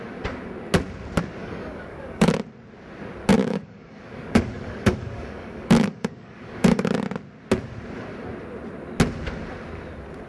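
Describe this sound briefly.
Daytime fireworks.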